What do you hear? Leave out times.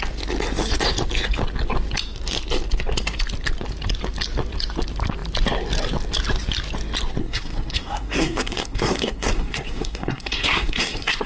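Close-miked eating of raw marinated shrimp: shells crackling as they are peeled by hand, with biting and wet chewing. Dense small clicks throughout.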